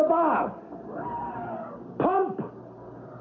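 Radio-drama voices: a spoken line trails off about half a second in, a faint distant call follows, and a short shouted call comes about two seconds in, over a low steady hum.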